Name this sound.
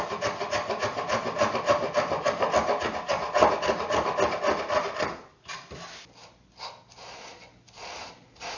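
hand saw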